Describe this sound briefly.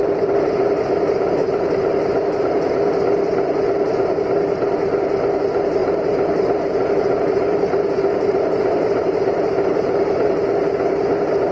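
Diesel locomotive idling steadily, a constant engine hum with a prominent steady whine over it.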